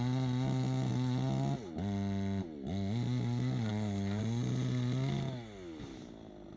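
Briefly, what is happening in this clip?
Two-stroke chainsaw idling.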